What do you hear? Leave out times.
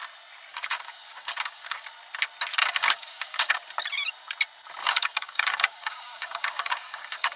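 Carpentry on wooden boards: a fast, irregular run of sharp knocks and clacks from nails being driven with a nail gun and planks being struck and handled.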